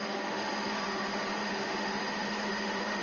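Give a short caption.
Plastic film granulating (pelletizing) line running: electric motors and machinery giving a steady drone with a constant high whine.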